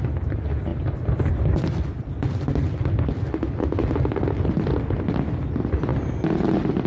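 Aerial fireworks bursting in quick succession: a steady run of overlapping bangs and crackles over a continuous low rumble, growing denser near the end.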